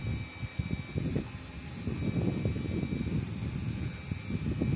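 Electric fishing reel winding in a hooked fish under load: a faint, steady high whine over a low, uneven rumble of wind and boat noise.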